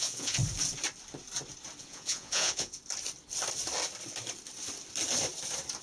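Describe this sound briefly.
Aluminium foil crinkling and rustling as it is unrolled, folded over and pressed flat by hand around a wooden beehive follower board, with a couple of dull knocks.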